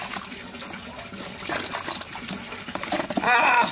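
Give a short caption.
Wet tabby cat meowing while being bathed in a bucket of water.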